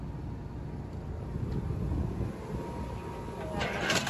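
Steady low rumble of wind noise on the microphone, with a short, louder burst near the end.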